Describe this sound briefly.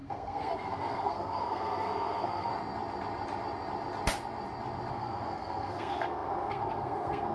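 Small electric motors of RC construction models running, with scattered light clicks and knocks.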